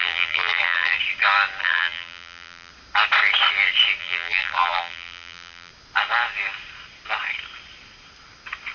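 Speech only: a woman's voicemail message, thin and narrow like a phone line, spoken in short phrases with pauses between them.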